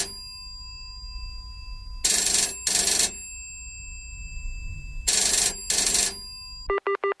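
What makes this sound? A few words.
telephone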